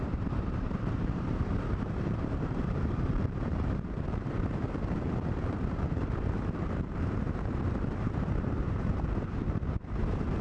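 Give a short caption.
Wind rushing over the camera microphone on a moving motorcycle, with the Triumph Tiger 1050's three-cylinder engine running at road speed underneath. The noise dips briefly a few times.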